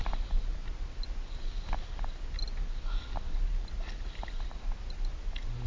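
Wind buffeting a camera microphone on a small boat at sea, a steady low rumble, with scattered light ticks and clicks throughout and a brief low hum about five and a half seconds in.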